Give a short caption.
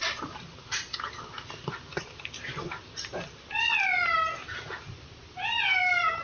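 Cat chewing and lapping wet food from a metal bowl.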